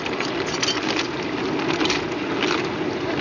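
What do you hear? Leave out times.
A flameless self-heating pack reacting with water in its container: a steady bubbling hiss that grows gradually louder. Scattered clicks and clatters of a plastic food container being handled run through it.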